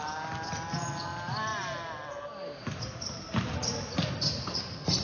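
A basketball being dribbled on a hardwood gym floor, with players running. A drawn-out voice is held through the first half, bending in pitch about one and a half seconds in, and the irregular bounces and footfalls grow more frequent and sharper in the second half.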